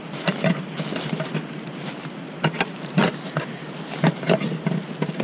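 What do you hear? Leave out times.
Irregular clicks, knocks and light rattles of camp cooking gear being handled: a backpacking stove set on its gas canister, and a nested camping pot and frying pan taken out of their storage bag and pulled apart, with some rustling of the bag.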